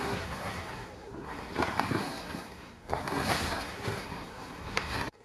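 A large cloth tablecloth rustling and swishing as it is unfolded and spread out by hand, in several swells. The sound cuts off abruptly near the end.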